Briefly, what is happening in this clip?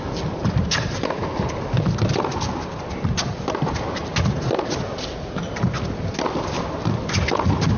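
Tennis rally.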